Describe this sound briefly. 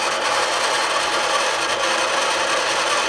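Harbor Freight mini metal lathe switched on and running with the half-nut engaged for auto feed: the spindle motor and change-gear train make an even, steady whir as the carriage feeds along the bed.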